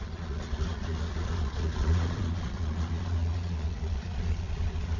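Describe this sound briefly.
Twin Mercury Racing 525 big-block V8 marine engines running at idle through a custom stainless marine exhaust, a loud, steady low rumble.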